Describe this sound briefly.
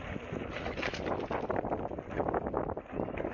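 Wind rushing over the camera microphone during an off-road ride on a Veteran Sherman Max electric unicycle, with scattered knocks and rattles as the wheel and camera rig jolt over the rough dirt trail.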